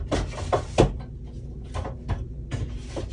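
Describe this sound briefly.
Paper rustling and sliding, mixed with light taps and clicks as papers and craft supplies are handled and set down on a table, over a steady low hum.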